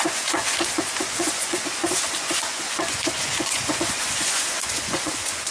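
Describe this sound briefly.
Salt being sprinkled over a whole raw fish in a stainless steel tray and rubbed into its skin by hand.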